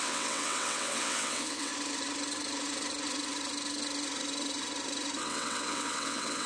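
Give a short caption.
Small electric grain mill grinding dried corn kernels into meal.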